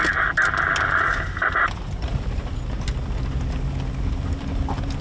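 Toyota pickup driving slowly on a dirt road, heard from inside the cab: a steady low engine and tyre rumble with scattered small clicks and rattles, and a steady low drone joining it after about three and a half seconds. A loud hiss, like an open radio channel, covers the first two seconds and then cuts off.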